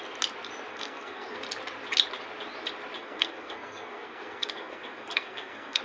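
Someone chewing a Nutella-dipped popcorn: faint, irregular crunching clicks.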